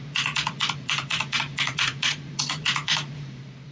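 Computer keyboard being typed on: a quick, even run of about a dozen key presses over some three seconds, entering a 12-digit serial number.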